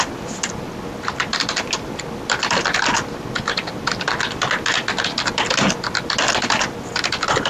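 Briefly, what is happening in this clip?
Typing on a computer keyboard.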